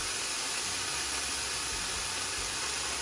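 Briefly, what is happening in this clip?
Fresh spinach sizzling in a hot stainless-steel skillet as it is stir-fried.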